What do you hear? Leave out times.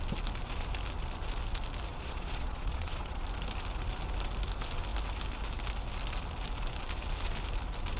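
Raindrops pattering on a car's Rain-X treated windshield over a steady low rumble of tyres on a wet highway, heard from inside the cabin of a 2010 Toyota Camry at highway speed.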